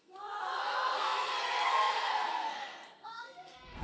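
A crowd of many high-pitched voices cheering together. The cheer swells in, holds loudest around the middle, and dies away about three seconds in.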